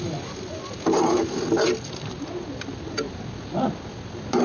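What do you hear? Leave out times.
Metal spoon scraping and knocking against a steel saucepan as cooked instant noodles are lifted out and the broth is stirred. It comes in a handful of short bursts.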